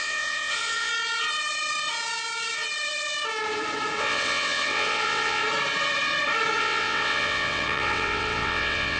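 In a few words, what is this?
fire engine siren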